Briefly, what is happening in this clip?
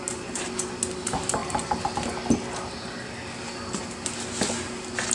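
Small dog moving about on a tile floor: scattered light clicks and taps.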